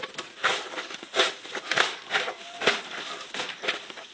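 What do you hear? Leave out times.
Hands tossing and mixing a large heap of shredded raw vegetables in a metal basin: dense crisp rustling and crunching.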